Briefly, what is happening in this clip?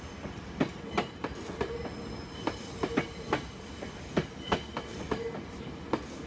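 JNR Class DE10 diesel locomotive hauling a train of new 12000 series cars.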